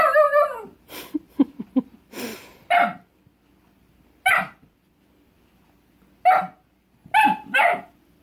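A dog barking at a cat hidden under a rug: a longer, wavering bark first, then a string of short, sharp barks at irregular gaps.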